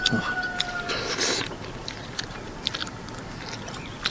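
Two people eating salted duck and rice: chewing and the light clicks of chopsticks against porcelain rice bowls, with a short rustle about one and a half seconds in.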